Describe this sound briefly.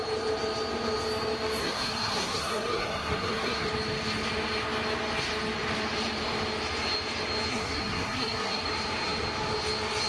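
2TE116 diesel locomotive's 16-cylinder 5D49 engines droning steadily under heavy load while shoving a freight train uphill.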